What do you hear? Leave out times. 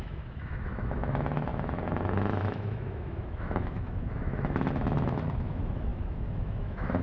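Scania 4-series truck's diesel engine revved hard and very loud in repeated bursts as the tractor unit pulls away and drives past.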